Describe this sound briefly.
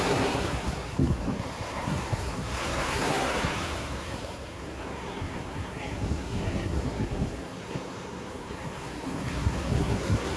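Small Gulf waves breaking and washing up the shore.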